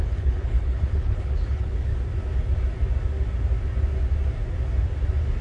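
Steady low machinery rumble with a faint constant hum over it, unchanging throughout; no distinct tool knocks stand out.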